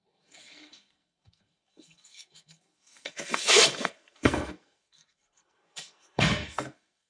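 Rustling and clattering as a fabric-cased battery booster is pulled off the shelf of a wall cabinet, with a dull thump a little after halfway. Near the end the cabinet door is pushed shut with a thump.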